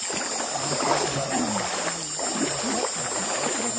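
River water gurgling and splashing continuously, over a steady high-pitched drone.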